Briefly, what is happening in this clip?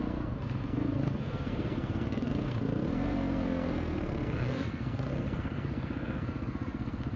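Dirt bike engine running under way on an off-road trail, the revs rising and falling constantly with the throttle, with occasional knocks and rattles.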